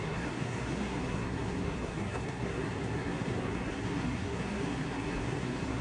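Steady low rumble of a vehicle engine running, with no distinct events.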